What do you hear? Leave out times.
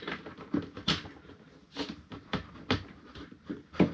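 Irregular plastic knocks, clicks and rubbing as a fuel pump and sender assembly and its corrugated fuel hoses are worked by hand down into the opening of a Ford Mondeo ST220 plastic fuel tank.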